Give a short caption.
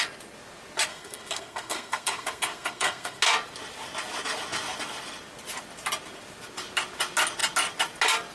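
Steel flat bar clinking and clanking against a hand-cranked ring roller and steel table as it is rolled into a coil for auger flighting: many irregular light clicks and knocks.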